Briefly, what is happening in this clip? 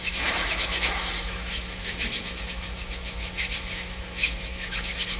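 Hands rubbing together briskly, working in hand sanitizer.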